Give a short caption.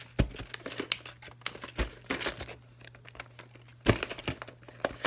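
Plastic clamshell VHS cases being handled and set down on a bed.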